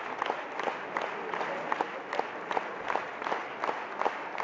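Theatre audience applauding at a curtain call, a dense steady clapping with sharp individual claps standing out close by.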